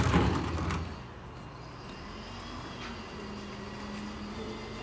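A brief loud rush of noise in the first second, then a vehicle engine idling with a steady low hum.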